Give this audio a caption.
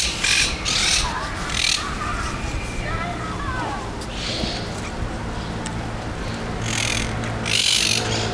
Soundscapes > Urban
Urban Ambience Recording in collab with EMAV Audiovisual School, Barcelona, November 2026. Using a Zoom H-1 Recorder.